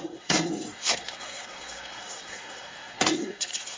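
A bunch of car keys jangling and clinking as they are handled and pulled out of a bag, in a few short bursts.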